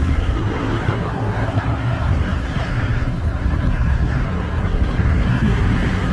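Outdoor ambience: a steady low rumble with no distinct events.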